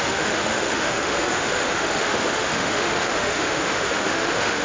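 Steady hiss of rain falling, even and unbroken, with a faint thin high tone held above it.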